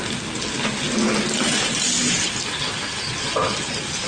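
Pot of hot water hissing steadily on a gas stove as dry spaghetti is lowered into it, with a brief louder rush about two seconds in.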